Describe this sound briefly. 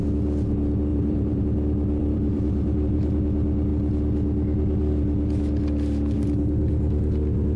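1980 Lotus Esprit S2.2's 2.2-litre DOHC 16-valve inline four with twin Zenith side-draft carburettors idling steadily on choke, warming up after a cold start, heard from inside the cabin.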